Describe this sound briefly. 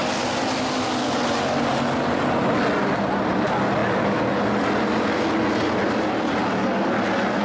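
A pack of IMCA Hobby Stock race cars running at racing speed on a dirt oval, their engines blending into one steady, loud drone.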